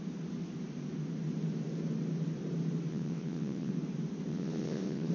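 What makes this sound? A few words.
motor hum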